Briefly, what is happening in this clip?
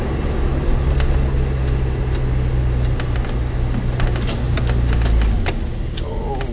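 Car engine and road noise heard inside the cabin.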